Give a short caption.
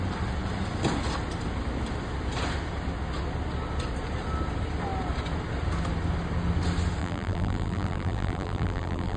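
Caterpillar high-reach demolition excavator's diesel engine running steadily under hydraulic load, while its crusher jaws break concrete and debris from an upper floor.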